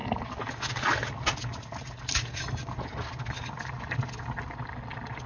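Kitchen handling noises: a run of light clicks and taps over a low steady hum, with two sharper knocks about a half and two seconds in.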